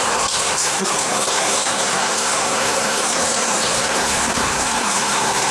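Steady rain falling in a thunderstorm, with many scattered sharp drop ticks close by.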